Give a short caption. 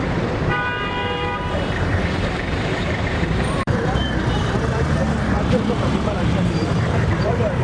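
Busy road traffic running steadily, with car horns honking.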